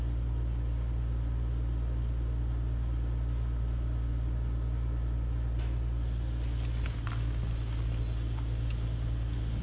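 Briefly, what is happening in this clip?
New Holland tractor's diesel engine running steadily low.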